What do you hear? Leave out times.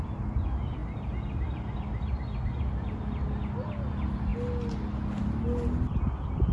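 Wind rumbling on the microphone, with birds calling in the distance.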